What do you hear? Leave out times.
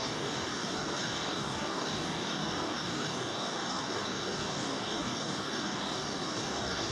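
Small waterfall cascading over rocks into a pool: a loud, steady rush of falling water.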